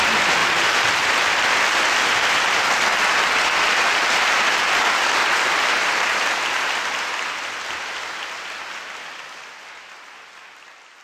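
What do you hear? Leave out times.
Audience applause.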